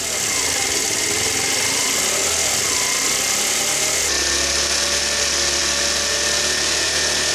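Small motor scooter engine running steadily, heard from on board. The hum shifts abruptly about halfway through to a slightly different steady note.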